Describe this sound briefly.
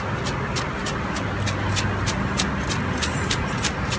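Hand-held mesh sieve of gym chalk being shaken over a stainless steel bowl.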